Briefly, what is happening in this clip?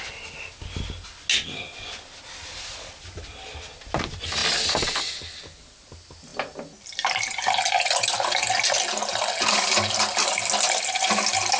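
A few knocks and clicks.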